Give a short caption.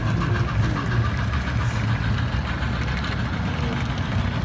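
HO-scale model passenger train rolling past on the track: a rapid, steady clicking of wheels over the rails over a low rumble.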